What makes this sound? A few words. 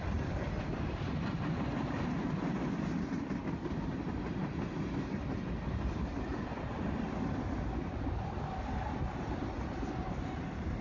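freight train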